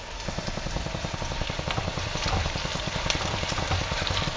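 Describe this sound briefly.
Chopped red onions sizzling and crackling in hot oil in a non-stick kadai.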